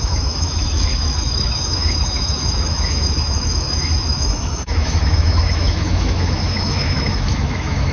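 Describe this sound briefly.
Autumn insects singing in steady, high-pitched trills over a steady low rumble.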